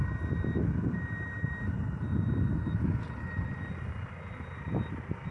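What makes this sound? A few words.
tractor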